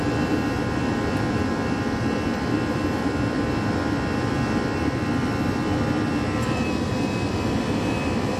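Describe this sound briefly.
Airbus A321-200 jet engines and airflow heard inside the cabin over the wing during the climb after takeoff: a loud, steady roar with a whine of several fixed tones.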